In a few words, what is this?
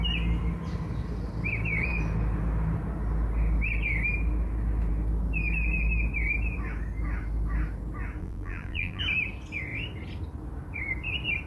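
bird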